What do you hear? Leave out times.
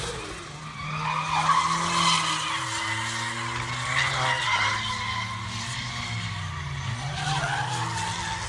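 Drift cars sliding sideways on track, engines revving up and falling away over and over while the tyres skid and screech.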